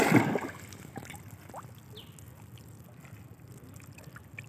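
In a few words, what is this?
water splashing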